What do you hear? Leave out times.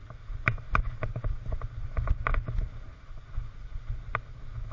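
Wind rumbling on a helmet-mounted camera's microphone while riding a mountain bike along a dirt track. Scattered clicks and knocks come through it as the bike and camera jolt over the rough ground.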